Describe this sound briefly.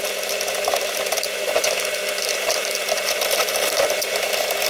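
Light irregular clicks and taps of a hand tool driving in the two small bolts that hold the airbag module to the back of a Jeep TJ steering wheel, over a faint steady hum.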